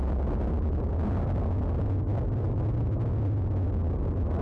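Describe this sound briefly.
Strong wind blowing: a loud, steady low rumble with a noisy rush above it.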